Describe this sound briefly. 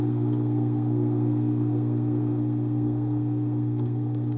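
Two small submerged water pumps running with a steady electric hum, pushing a stream of churning water through a narrow tank.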